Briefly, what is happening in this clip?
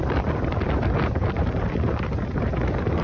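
Heavy wind rush buffeting the microphone of a motorcycle moving at road speed, with the motorcycle's engine running underneath.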